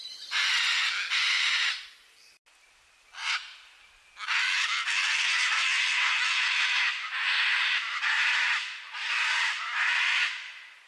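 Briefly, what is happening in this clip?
Scarlet macaws screaming: loud, harsh, raspy squawks given several in quick succession, in runs broken by short pauses.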